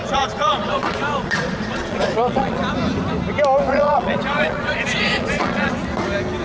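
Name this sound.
whistle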